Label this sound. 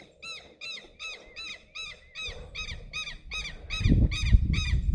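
southern lapwing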